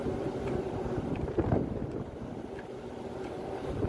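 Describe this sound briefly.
Steady drone of a ship's engines and deck machinery on the open deck of a merchant ship underway.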